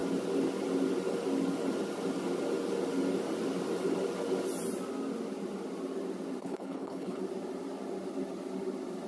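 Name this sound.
ship machinery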